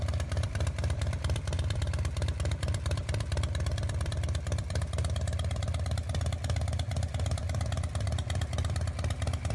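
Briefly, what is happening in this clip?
Newly built 103-cubic-inch Harley-Davidson Shovelhead V-twin running steadily on an engine stand, its exhaust pulses loud through short open pipes.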